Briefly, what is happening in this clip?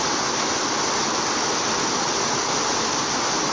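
Steady, even outdoor hiss.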